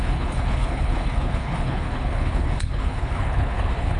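Truck engine idling steadily, a low rumble, with one sharp click a little under three seconds in.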